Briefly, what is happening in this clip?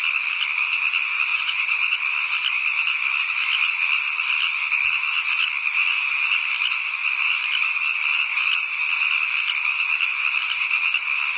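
A steady, dense chorus of frogs calling, unbroken throughout.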